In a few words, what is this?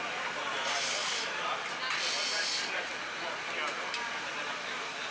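spray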